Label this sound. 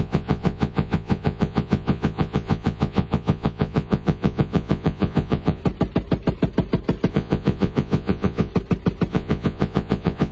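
machine gun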